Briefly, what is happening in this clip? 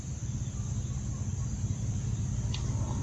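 Engine of a tug towing a barge on the river: a steady low engine hum that grows steadily louder as it approaches.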